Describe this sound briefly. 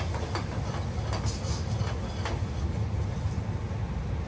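Pans and utensils clinking and knocking now and then, over a steady low background hum.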